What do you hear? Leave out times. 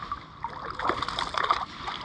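Hooked peacock bass splashing and thrashing at the surface beside a kayak, in short repeated bursts.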